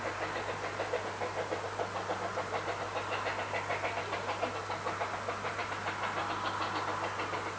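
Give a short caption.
Replica Baldwin 2-6-2T narrow-gauge steam tank locomotive working toward the camera from a distance, its exhaust beats coming in a rapid, steady rhythm.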